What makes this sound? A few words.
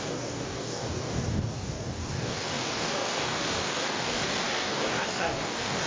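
air flow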